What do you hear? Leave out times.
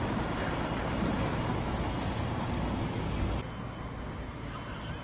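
Stadler Citylink tram-trains: one running past along the track.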